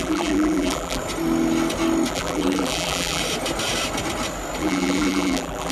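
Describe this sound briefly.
Stepper motors of a 40 W CO2 laser cutter whining in short stop-start stretches as the gantry moves the laser head around a vector outline, over a steady low hum from the machine, with a few bursts of hiss.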